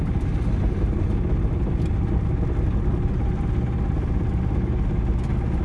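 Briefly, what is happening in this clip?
Motor vehicle driving: a steady drone of engine and road noise, heaviest in the low end, with a faint steady whine above it.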